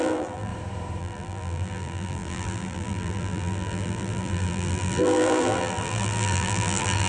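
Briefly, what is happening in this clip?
CSX freight train's lead diesel locomotive sounding its multi-chime air horn.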